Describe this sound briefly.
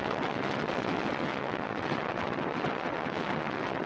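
Heavy wind buffeting the microphone held out of the window of a moving passenger train, mixed with the train's running noise.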